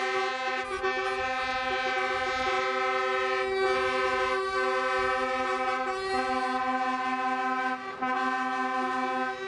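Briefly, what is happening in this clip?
Truck air horns blaring almost without a break as a convoy of lorries passes, several horns sounding together in a steady chord.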